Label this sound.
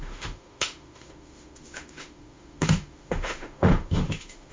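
plastic wrapper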